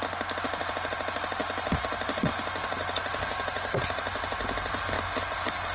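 Laptop hard drive running faintly with a steady hum and a few sharp clicks, about two, two and a half and four seconds in. The drive keeps trying to spin down to sleep every thirty seconds or so; the owner cannot tell whether the drive, the motherboard or the EFI firmware is at fault.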